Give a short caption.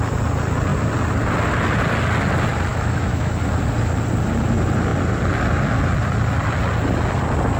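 A vehicle driving on an asphalt road.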